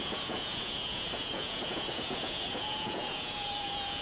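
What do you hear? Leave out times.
Fireworks crackling in rapid, irregular pops.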